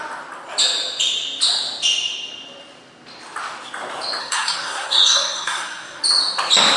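Table tennis rally: the ball clicking off the rackets and pinging off the table in quick alternation, with a short lull midway.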